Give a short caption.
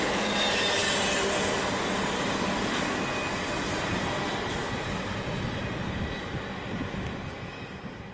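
Intermodal container freight train rolling past: the steady rumble of steel wheels on rail, with thin wavering wheel squeal and light clacking over rail joints.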